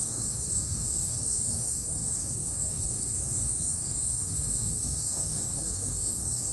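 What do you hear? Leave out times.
A chorus of cicadas, a steady high-pitched buzz that does not let up, over a low rushing noise.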